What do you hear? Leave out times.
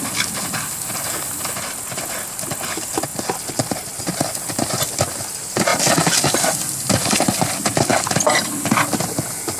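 A horse's hooves beating on sand arena footing at the canter, a quick run of soft thuds.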